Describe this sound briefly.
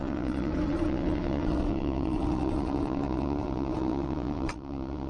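Bobcat 337 mini excavator's diesel engine idling steadily, heard close up at the open engine bay.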